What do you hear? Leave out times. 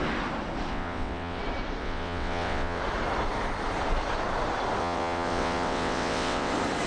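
Airbus A380's four Rolls-Royce Trent 900 turbofan engines at taxi power as the airliner rolls past.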